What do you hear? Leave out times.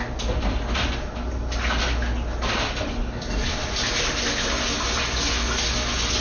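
Water running from a kitchen tap as hands are washed under it.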